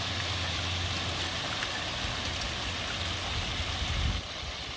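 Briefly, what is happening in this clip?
Heavy rain falling steadily in a thunderstorm.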